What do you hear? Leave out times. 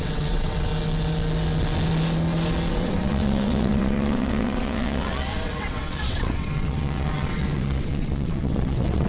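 Tuned two-stroke Yamaha DT motorcycles running hard, heard from inside a car following close behind, with the car's own engine in the mix.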